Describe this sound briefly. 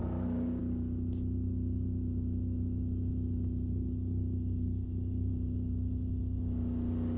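Off-road engines.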